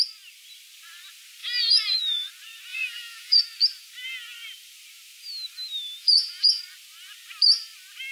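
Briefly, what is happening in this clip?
Three-banded plover calling: repeated short, high, sharp whistled notes, often in quick pairs or threes, with some down-slurred whistles.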